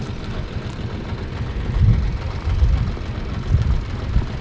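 Wind buffeting the microphone: an uneven low rumble that swells in gusts about two, three and nearly four seconds in.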